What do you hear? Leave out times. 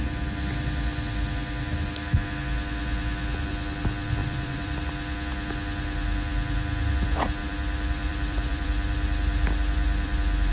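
Steady electrical hum over a low rumble, with a few faint clicks.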